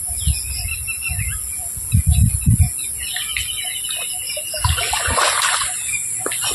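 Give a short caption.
Birds chirping.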